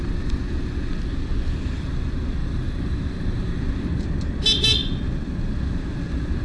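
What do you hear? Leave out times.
Dual-sport motorcycle engine running at road speed, its pitch drifting up and down a little with the throttle, over steady wind and road noise.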